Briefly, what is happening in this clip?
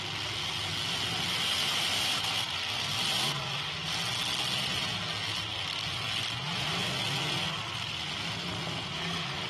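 Several demolition derby cars' engines running hard and revving at once, their pitch rising and falling continually, loud.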